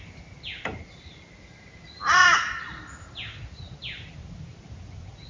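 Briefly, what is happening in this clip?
Forest birds at dawn.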